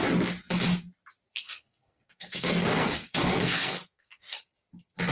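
Masking tape being peeled off a chalked plastic tuff tray, ripping with a buzzing rasp in four pulls: a long one, a short one just after, a longer one in the middle and another near the end, with silent pauses between.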